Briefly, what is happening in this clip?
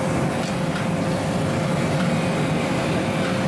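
Steady roar of a gas-fired forge's burner and blower while a steel bar heats in it, with a constant hum and a few faint metallic clinks.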